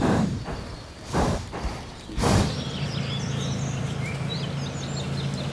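Three short rushing bursts of noise about a second apart, then woodland birds chirping over a steady low hum from about halfway on.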